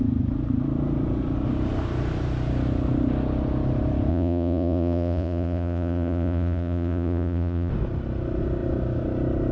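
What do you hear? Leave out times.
Honda utility ATV's engine running steadily under way on a rough sand trail, with the machine rattling over the ruts.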